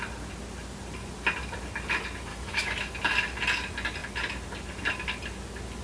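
Ice cubes clinking faintly in a stemmed glass as a drink is stirred with a straw: scattered light clicks, busiest in the middle.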